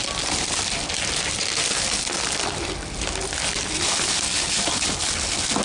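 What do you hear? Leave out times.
Thin plastic packaging bags crinkling and rustling as a laptop's bagged power adapter and cord are handled.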